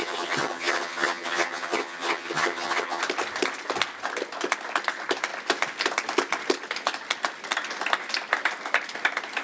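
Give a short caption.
Many people clapping together in a hearing room.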